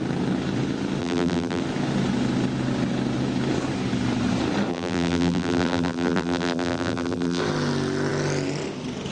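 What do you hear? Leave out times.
Bizzarini 5300 GT's Chevrolet V8 racing engine running at idle.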